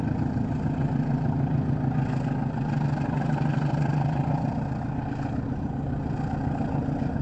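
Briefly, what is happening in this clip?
Diesel-hauled passenger train running, heard from an open coach window.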